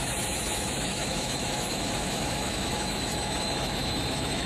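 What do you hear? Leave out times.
Pipe haul-off machine for a plastic extrusion line running with a steady mechanical hum and hiss and a thin high-pitched whine.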